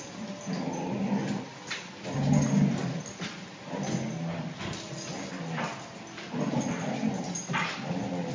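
Dogs grumbling and growling in play in repeated low stretches, with a few sharp clicks from claws on a hardwood floor.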